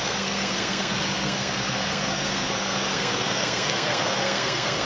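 ERSA Versaflow selective soldering machine running: a steady hum with a constant low tone over even, fan-like noise, unchanging throughout.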